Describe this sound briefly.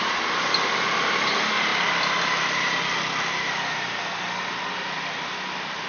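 Road traffic passing close by on a city street.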